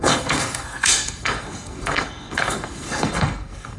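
Pages of a picture book being handled and turned: several short paper rustles, with a sharp click about a second in.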